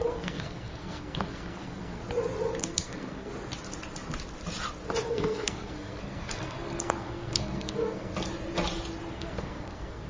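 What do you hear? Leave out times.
Hands squishing thick yogurt marinade into whole raw chickens in a steel bowl.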